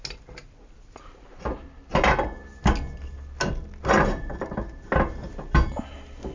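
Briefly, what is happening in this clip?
Steel parts of a hydraulic bottle-jack shop press clinking and knocking as it is assembled by hand, the jack being set in the frame and its nuts tightened. Scattered metallic knocks.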